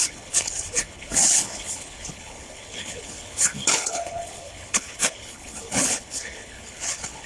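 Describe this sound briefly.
Steel spade blade chopping and scraping into dry, cracked soil.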